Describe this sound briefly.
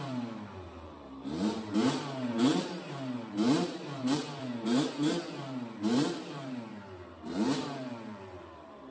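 Freshly rebuilt two-stroke single-cylinder engine of a 2005 Kawasaki KX85 dirt bike idling steadily.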